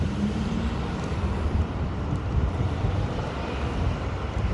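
City street traffic noise: a steady low rumble of road vehicles on the avenue.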